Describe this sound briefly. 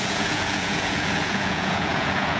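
Twin Otter floatplane water bomber passing low overhead.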